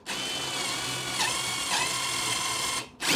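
Cordless DeWalt drill boring a shelf pin hole through the guide of a Kreg shelf pin jig into a cabinet side. The motor runs for about three seconds and dips in pitch twice as the bit bites, stops briefly, then runs again in a shorter, louder burst near the end.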